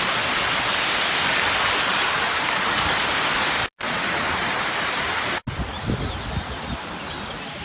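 Steady rushing of a swollen, fast-flowing flooded river. It breaks off twice briefly, and after the second break it is quieter, with a few irregular low rumbles.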